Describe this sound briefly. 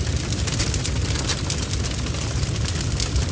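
Wood fire burning steadily: a constant low rumble of flames under dense, continual crackling and spitting of burning logs.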